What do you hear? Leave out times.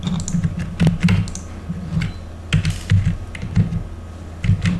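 Irregular clicks and taps of a computer keyboard and mouse, over a low steady hum.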